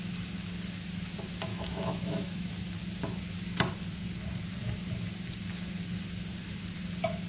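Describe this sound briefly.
A crepe sizzling and crackling softly in a hot oiled frying pan, over a steady low hum.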